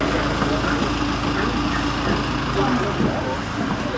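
Fire engine's engine running steadily, a low hum.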